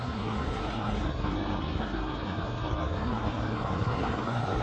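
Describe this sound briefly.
Steady rumble of road traffic, with a few short faint tones above it.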